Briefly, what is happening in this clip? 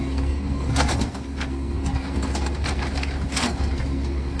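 Mini excavator's diesel engine running steadily under load as the bucket digs and scoops wet, heavy mud, with frequent irregular knocks and clanks from the bucket and arm.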